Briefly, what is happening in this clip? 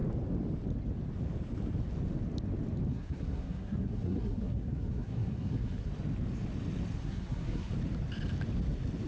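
Steady wind noise buffeting the microphone, strongest low down and unbroken throughout.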